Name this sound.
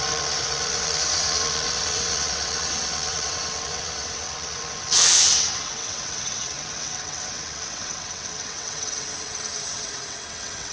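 freight train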